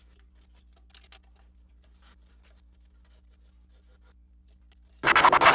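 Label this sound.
drum sander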